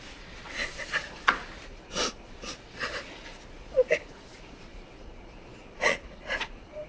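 A young woman sobbing: a string of short, ragged crying breaths and sniffles, with a brief whimper about three and a half seconds in.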